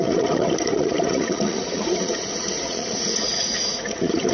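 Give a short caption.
Scuba diver breathing underwater through a regulator.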